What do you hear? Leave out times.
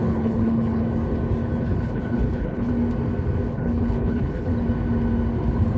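Boeing 737 cabin noise while taxiing: the jet engines at low taxi power give a steady rumble with a low drone and a fainter high whine.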